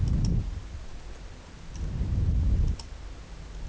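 Computer keyboard keys clicking a few times as text is typed, over a dull low rumble that comes in two stretches.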